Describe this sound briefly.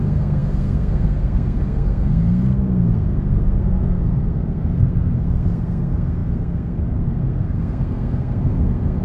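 Road vehicle engine running steadily under a low rumble while moving.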